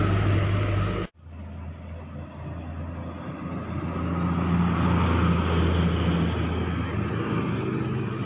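Heavy diesel trucks passing close by on a road: a loaded dump truck's engine runs past and cuts off abruptly about a second in, then a Mitsubishi cargo truck's engine grows louder as it approaches, is loudest about halfway through, and fades as it goes by, over road traffic noise.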